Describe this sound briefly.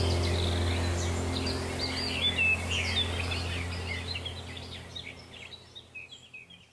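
Birds chirping over a low steady hum.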